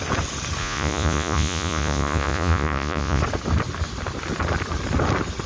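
Wind buffeting the microphone aboard a long-tail boat under way, in uneven gusts, over the general rush of the moving boat.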